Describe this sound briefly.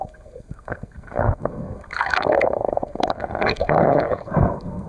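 Muffled underwater noise heard through a camera's waterproof housing: irregular water sloshing and dull knocks.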